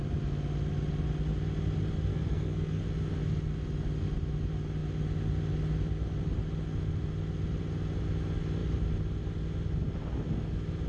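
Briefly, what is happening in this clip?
2014 Yamaha YZF-R1's crossplane inline-four engine running at low, steady revs as the bike rolls along.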